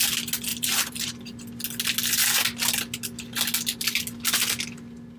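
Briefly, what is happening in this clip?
Plastic wrapper of a Bowman baseball card pack crinkling and tearing in repeated bursts as it is opened and crumpled, with the cards handled between the bursts. A faint steady hum runs underneath.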